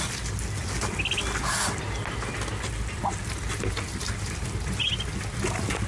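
Muscovy ducklings pecking at a dish of feed: faint scattered clicks and taps of bills on the dish, with a couple of brief soft peeps.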